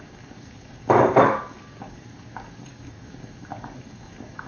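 A short clatter a little over half a second in: a ceramic bowl knocked against an aluminium pressure-cooker pot as tamarind water is emptied into the sambar. A few light clinks follow.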